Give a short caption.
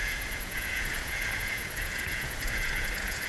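Fat bike rolling over a packed-snow trail.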